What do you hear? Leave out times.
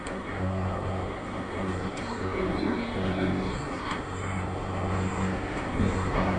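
Road traffic: vehicles pass on the road.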